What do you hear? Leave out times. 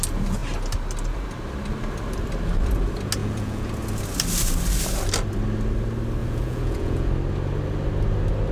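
Car engine and road noise heard from inside the cabin while driving, the engine note climbing in pitch in steps as the car accelerates. A few light clicks and rattles come through over the rumble.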